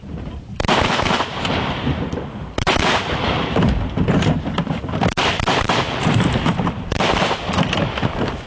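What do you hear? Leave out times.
Handguns fired in fast strings of shots, several strings in a row with short breaks between them.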